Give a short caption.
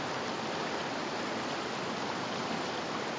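Mountain river flowing: a steady, even rush of water with no breaks or changes.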